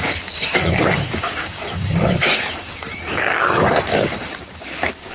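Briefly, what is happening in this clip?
Wolves growling and snarling as they play-fight, in irregular rough bursts with a few faint high whines.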